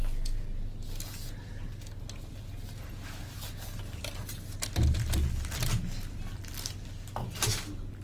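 Room tone with a steady low electrical hum, broken by a few soft thumps and clicks about five seconds in and again near the end, like handling or movement noise.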